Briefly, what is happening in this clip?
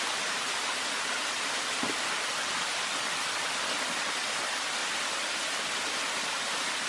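Small waterfall pouring down a rocky jungle stream: a steady, unbroken rush of falling water.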